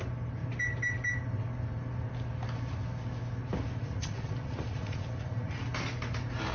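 Oven control panel beeper on a Frigidaire range: three quick keypad beeps about half a second in as a 20-minute timer is set. Near the end comes one long steady beep as the timer runs out. A steady low hum sits underneath.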